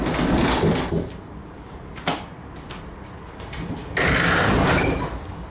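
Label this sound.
window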